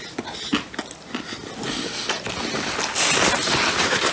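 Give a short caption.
Crunchy bites and chewing of a Jack in the Box taco, with its deep-fried hard shell cracking in short snaps.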